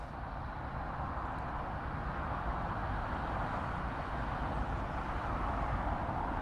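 Airbus A321's twin jet engines at taxi power: a steady rushing whine over a low rumble, growing slowly louder as the airliner taxis closer.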